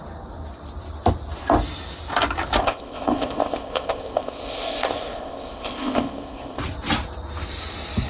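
Irregular knocks, clicks and light taps of objects being handled on a workbench, with one sharp knock a little over one and a half seconds in.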